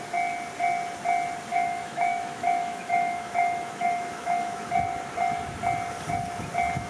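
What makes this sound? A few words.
level crossing bell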